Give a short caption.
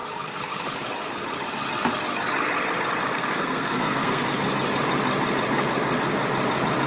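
The 7.3-litre Powerstroke diesel V8 of a 2002 Ford F-250 Super Duty idling steadily.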